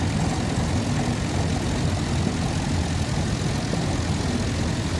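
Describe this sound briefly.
Diesel farm tractors running steadily under load as they pull ploughs through stubble, with a fast, faint ticking in the background.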